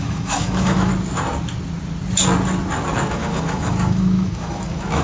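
A ping pong ball being batted around a bathtub by a cat, giving a few light taps and clicks, the sharpest about two seconds in, over a faint steady low hum.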